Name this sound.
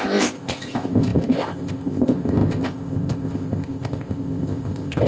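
handling noise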